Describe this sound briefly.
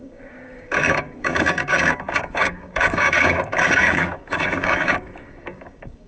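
Fishing reel being cranked in short spurts, a rasping mechanical whir, as a hooked carp is reeled in.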